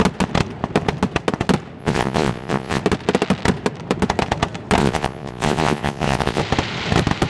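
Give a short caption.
Fireworks finale.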